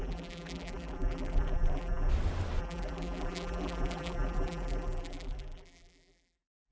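Wind rushing and buffeting on the microphone, a steady hiss with low gusty rumbles, fading out to silence about six seconds in and coming back faintly near the end.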